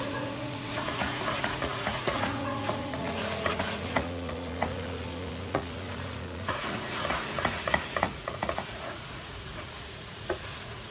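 A spatula stirring and scraping thick grated-carrot halwa against a stainless steel pan as it fries, with irregular sharp scrapes and clicks of the spatula on the metal over a light sizzle.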